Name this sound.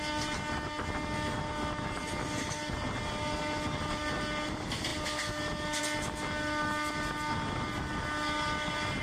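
train horn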